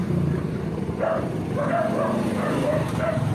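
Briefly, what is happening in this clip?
A motorcycle engine running close by.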